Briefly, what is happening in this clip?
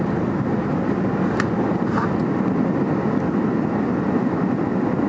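Steady cabin noise of a jet airliner rolling on the ground, engine and runway rumble heard from a window seat.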